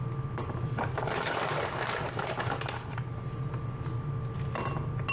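Plastic snack bags crinkling and rustling as they are handled, with irregular sharp clicks and taps, busiest about a second in, over a steady low hum.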